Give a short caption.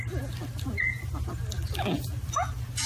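Baby monkeys peeping.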